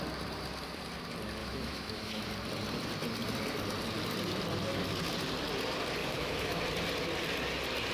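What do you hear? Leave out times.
H0-scale model electric locomotive and passenger coaches running along layout track.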